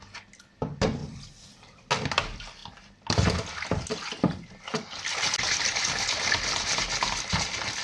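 A few knocks of a plastic basin being handled, then a hand swishing and splashing diluted homemade liquid soap in a plastic basin, a steady sloshing from about two and a half seconds in, whipping the soap up into foam to test its lather.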